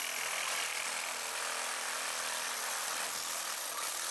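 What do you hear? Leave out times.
Electric reciprocating saw cutting through lamb rib bones along the backbone.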